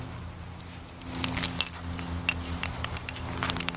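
Small metal clicks and rattles from a paracord fire kit with a split ring, carabiner, UST ferro rod and striker being handled, a quick irregular run of clinks starting about a second in.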